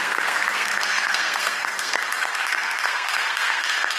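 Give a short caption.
Applause from a small audience. Many individual hand claps stand out separately over a steady wash of clapping.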